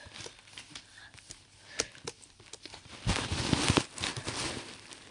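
Computer keyboard keys clicking in scattered taps as code is typed, with a louder rushing noise lasting about a second just past the middle.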